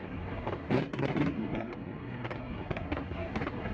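Low-altitude fireworks going off in a dense volley: many sharp reports over continuous crackling, with a tight cluster of bangs a little over half a second in. The powerful reports ring between the surrounding buildings.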